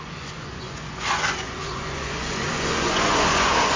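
A motor vehicle's engine running with a steady low tone, growing steadily louder as it draws near. A short clatter comes about a second in.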